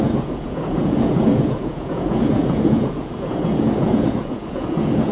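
A loud, low rumble that swells and fades in waves and dies down at the very end, heavy enough to halt a conversation.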